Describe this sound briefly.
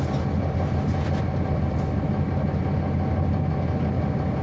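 Cummins ISL9 diesel engine of a 2010 NABI 40-SFW transit bus running steadily at an even pitch, heard from inside at the back of the bus, with a few faint clicks and rattles.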